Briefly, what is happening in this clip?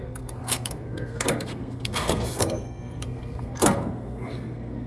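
Metal clicks and clanks from a gym cable machine as a bar handle is clipped onto the cable's carabiner and pulled, with irregular sharp knocks.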